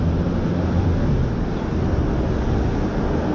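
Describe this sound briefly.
Steady road and traffic noise of a car driving on city streets.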